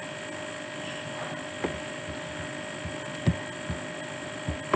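Steady electrical hum with a faint hiss, broken by a few short soft clicks.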